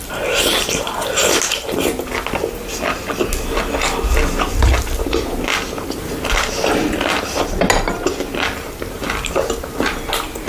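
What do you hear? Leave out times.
Close-miked eating by hand: chewing and wet mouth smacks, with rice and curry squelching in the fingers.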